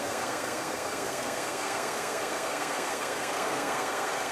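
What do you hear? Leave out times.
Cockpit noise of an F-18 Hornet jet fighter in display flight: a steady rush of airflow and jet engine noise with faint steady whines.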